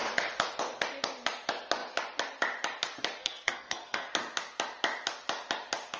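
Rapid, even hand slaps, about five or six a second, kept up for nearly seven seconds and then stopping.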